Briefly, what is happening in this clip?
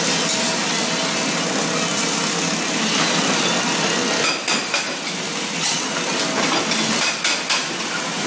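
Excavator-mounted CMB hydraulic breaker hammering concrete in a fast, steady rattle, with the excavator's engine running underneath.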